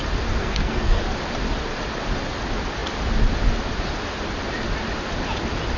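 Outdoor ambience: a steady hiss under an uneven low rumble typical of wind buffeting the microphone, with a few faint clicks.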